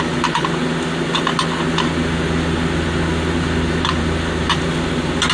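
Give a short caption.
Light clicks and clinks of a Tonka toy van's pressed-steel body, chassis and plastic interior being handled and pulled apart, scattered irregularly, over a steady low hum.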